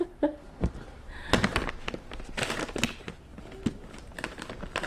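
Soft plastic package crinkling and crackling as it is handled and squeezed, in two short spells, with scattered small clicks and taps.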